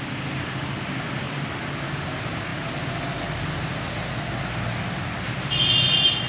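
Steady low rumble of outdoor background noise, with one short, harsh, buzzy call about six seconds in, the loudest sound here.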